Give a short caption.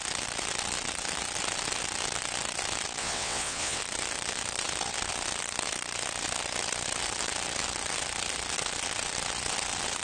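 Steady hiss and crackle of an old recording, with faint tones that come and go underneath.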